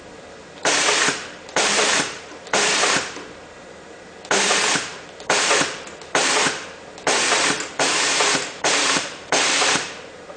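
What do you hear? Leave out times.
HAMS MHA-SSM100-J side-seamer industrial sewing machine working in short runs.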